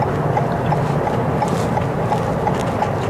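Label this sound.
turn signal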